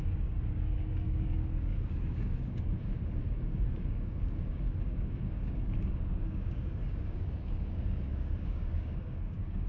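Steady low rumble of a moving car heard from inside its cabin: engine and tyre road noise while driving.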